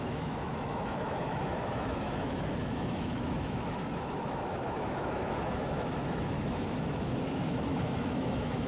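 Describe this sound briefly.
Class 66 diesel locomotive hauling a rake of empty steel wagons past at speed.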